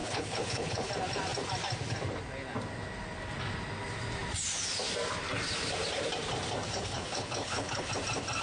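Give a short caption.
Tobacco packing machine running through a repeating cycle.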